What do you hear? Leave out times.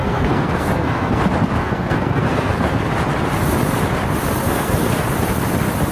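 Caledonian Sleeper train running at speed: a steady, loud rumble of wheels on rail and rushing air, with scattered faint ticks.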